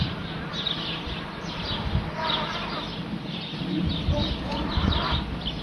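Small birds chirping in short repeated calls over a steady low rumble, with two brief pitched calls or voices about two and a half seconds apart near the middle.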